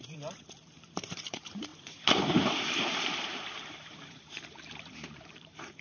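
A single big splash about one and a half seconds in, as an Australian Cattle Dog plunges into the water, then the water churning and settling over the next second or so.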